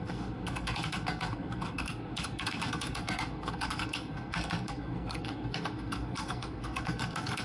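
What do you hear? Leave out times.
Typing on a Cooler Master CK351 keyboard with optical brown tactile switches: irregular runs of keystroke clicks.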